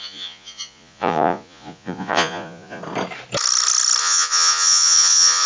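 A few metal clinks as tools are handled, then about two-thirds of the way in a hand file starts rasping back and forth across a steel pocket-knife blade held in a vise, in quick, continuous strokes.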